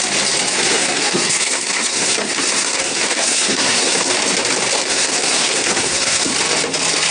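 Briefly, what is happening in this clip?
A garbage truck's packing mechanism crushing a washing machine.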